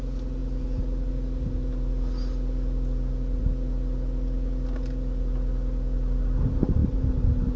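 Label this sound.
door actuator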